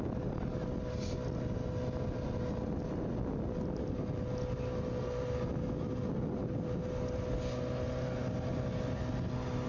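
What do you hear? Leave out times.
Chevrolet Corvette C8 Z06's 5.5-litre flat-plane-crank V8 idling steadily through its centre quad exhaust.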